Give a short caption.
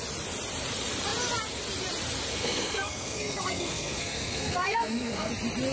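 Steady rushing noise of a waterfall, with faint voices over it.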